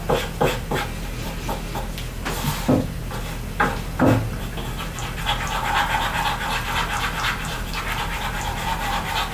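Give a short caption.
A wooden stir stick scraping and scratching as thickened epoxy putty is worked on a wooden board, coming and going in short spells.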